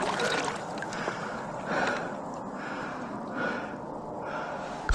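Kayak paddle strokes in calm water: soft swishes and drips about every second and a half. Two sharp knocks close together near the end.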